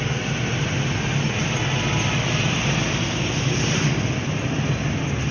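Steady low mechanical rumble with an even hiss above it, unchanging throughout.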